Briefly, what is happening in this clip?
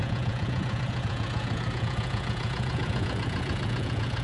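Vintage tractor engine running steadily at low speed as it drives slowly past close by, with a Unimog truck's engine following behind it; a strong, even low hum throughout.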